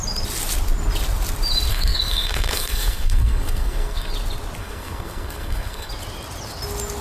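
Grass rustling and soil being scraped and pulled as a wild onion bulb is dug up by hand with a small tool. Short bird chirps come through, over a low rumble of wind on the microphone.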